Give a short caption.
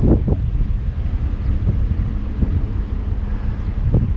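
Wind buffeting the camera microphone in strong, uneven gusts.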